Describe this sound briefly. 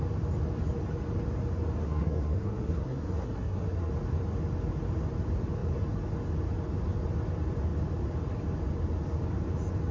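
Steady cabin noise of an Airbus A320-200 in flight: engine and airflow noise, a constant low drone with a faint steady tone in it.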